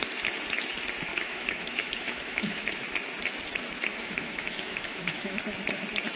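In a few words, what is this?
applause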